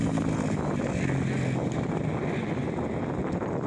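Small kids' dirt bike engine running, its pitch easing down slightly and fading out after about two and a half seconds, with wind buffeting the microphone throughout.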